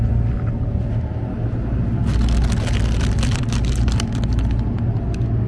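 Plastic bread bag crinkling as a hand pulls a bagged frozen an-donut out of a wire basket in a freezer case, a dense crackle lasting about two seconds midway, with a few light clicks after. A steady low hum runs underneath.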